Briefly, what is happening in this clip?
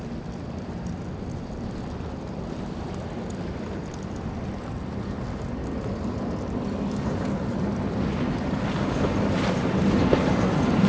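Powerboat's engines running at high speed as it planes past, with the hiss of its spray and wake.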